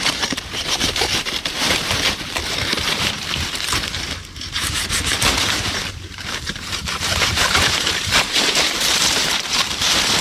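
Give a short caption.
Dry salak palm fronds and leaf litter crackling and rustling as a bunch of salak (rakam) fruit is cut and pulled free from the spiny palm clump with a blade, with snapping and crunching throughout and a few short lulls.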